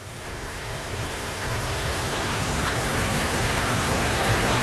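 Steady hiss that fades up gradually after an abrupt cut just before it, with a couple of faint ticks.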